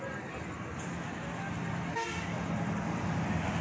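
Street traffic noise: a motor vehicle's engine running steadily, with a short horn toot a little over two seconds in, and background voices.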